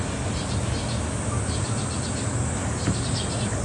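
Outdoor ambience of insects chirping in short trains of rapid, high-pitched pulses that come and go, over a steady low rumble.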